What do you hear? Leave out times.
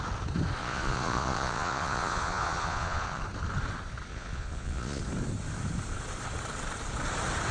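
Skis scraping and sliding over packed snow, with wind rushing over the microphone.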